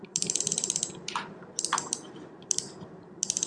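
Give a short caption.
Computer mouse clicking.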